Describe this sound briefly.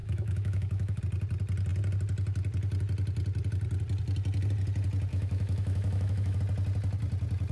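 Ducati SuperSport's 937 cc L-twin idling steadily through an Austin Racing aftermarket exhaust, loud and even.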